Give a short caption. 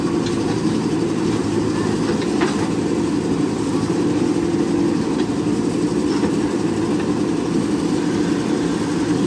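JCB 3DX backhoe loader's diesel engine running steadily under load as the backhoe arm works.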